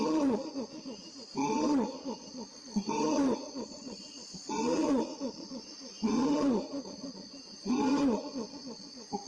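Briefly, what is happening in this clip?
Orangutan calling.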